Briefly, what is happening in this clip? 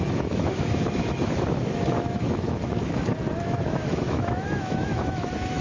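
Steady rushing noise of wind buffeting the microphone and heavy rain, recorded from the back of a moving motorcycle in a downpour, with the road noise of wet tyres and traffic underneath.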